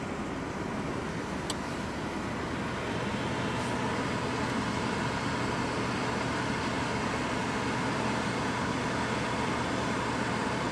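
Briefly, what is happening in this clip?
Steady in-cabin hum of a car waiting in a line, with the engine idling and the air conditioning blowing.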